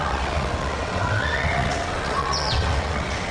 Soundscapes > Urban
Tirana Residential amb2
A quiet morning in a residential street in Tirana, Albania. Schoolyard nearby, a few birds, an air conditioner, some cars, people passing by. 2 x Micbooster EM272 mics in AB stereo (+/- 80cm)
schoolyard, Shqiptar, ambiance, ambience, city, air-conditioner, field-recording, albania, urban, tirana